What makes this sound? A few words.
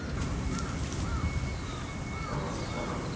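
crow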